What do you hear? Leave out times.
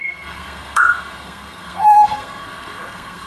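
Timneh African grey parrot whistling.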